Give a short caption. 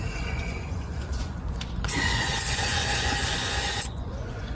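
Aerosol starting fluid (Easy Start) sprayed into the carburettor of an air-cooled VW flat-four that will not start on its own fuel.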